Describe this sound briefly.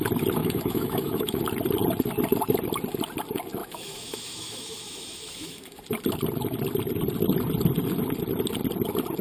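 Scuba diver breathing through a regulator underwater: long bursts of exhaled bubbles crackling past the microphone alternate with quieter inhalations that carry a faint high hiss, about three breaths in all.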